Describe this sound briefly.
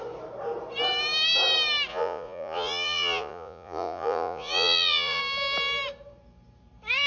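Tabby kitten meowing repeatedly: five long, high meows, the last one shorter with a wavering pitch.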